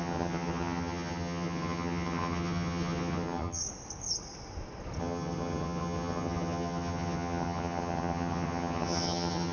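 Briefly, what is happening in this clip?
A go-kart's motor heard from onboard while lapping, its pitch rising and falling again and again as it accelerates out of corners and eases off into them.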